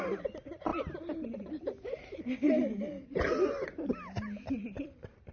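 A man and a group of children laughing, with coughing bursts mixed in as the man recovers from nearly swallowing the egg that popped out of the flask.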